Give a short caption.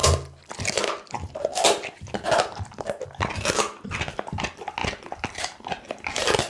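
Pit bull chewing raw meat and bone close to a microphone: a steady run of irregular bites and chews. Some are much louder than others.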